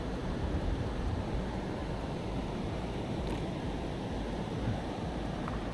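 Steady rush of flowing stream water, with a couple of faint ticks partway through.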